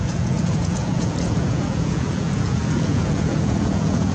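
Steady low rumble of outdoor background noise, with a few faint ticks in the first second or so.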